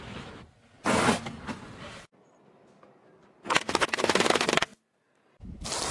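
A car tyre crushing things on asphalt in quick cuts: a loud burst about half a second in, then a row of plastic-sleeved jelly sticks popping one after another in a rapid crackle about three and a half seconds in, then a corn cob crushed under the tyre.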